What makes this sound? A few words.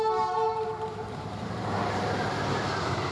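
train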